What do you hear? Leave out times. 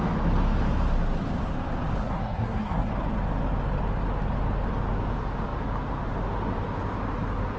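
BMW F90 M5's twin-turbo V8 running steadily under way, with a broad rush of tyre and road noise.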